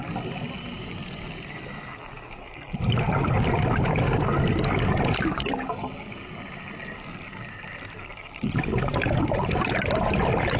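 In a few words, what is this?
scuba bubbles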